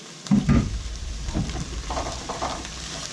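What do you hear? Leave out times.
Food frying in a nonstick wok, with clicks of stirring.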